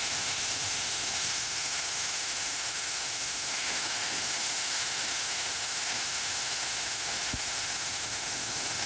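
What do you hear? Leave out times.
Chopped tomatoes sizzling in hot oil in a pressure cooker, a steady frying hiss. A ladle stirs them, with a few faint scrapes against the pan.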